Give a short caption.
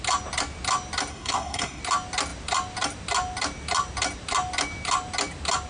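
A clock ticking with steady, evenly spaced ticks that go on without a break.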